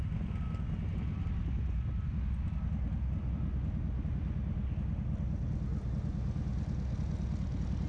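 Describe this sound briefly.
1992 Harley-Davidson FXRP's 1340cc Evolution V-twin running at a steady idle.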